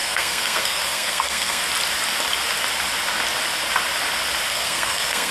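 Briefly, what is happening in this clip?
Vegetable kakiage fritters deep-frying in a pan of oil: a steady sizzling hiss with scattered small pops and crackles. The sizzle gets a little louder late on.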